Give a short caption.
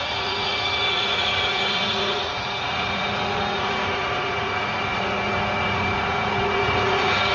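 Andreoni Standard 12 multi-spindle copy-milling machine running: the spindle motors hum steadily while the cutters mill a row of wooden blanks, with a rasping cutting noise that rises and falls as the tracer is guided over the pattern.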